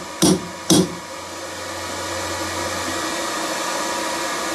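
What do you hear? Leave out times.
Hand hammer striking a blacksmith's punch held on red-hot steel on an anvil, hot-punching the rivet hole in a tong half. About eleven sharp blows.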